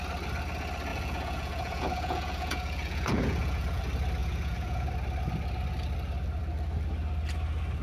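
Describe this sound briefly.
Tata Ace Gold pickup's engine idling steadily. A few sharp knocks break in.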